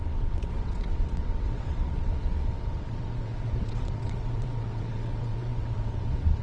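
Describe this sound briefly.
Bow-mounted electric trolling motor humming steadily, with a thin high whine, over the rush of river water.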